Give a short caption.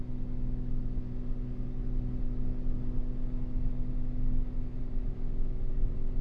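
Twin-engine Beechcraft G58 Baron's two Continental IO-550 six-cylinder piston engines and propellers droning steadily at climb power, heard from the cockpit. The pitch stays constant with no change in power.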